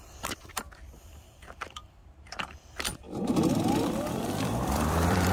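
A few sharp clicks, then about three and a half seconds in the EGO battery-powered mower's electric motor and blade spin up with a rising whine and settle into a steady, louder hum.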